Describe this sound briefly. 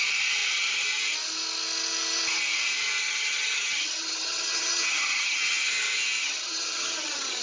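Electric angle grinder with a thin cut-off disc cutting through a hard metal rod held in a vise, a harsh grinding hiss rising and falling with each pass. The motor's pitch sags under load and recovers.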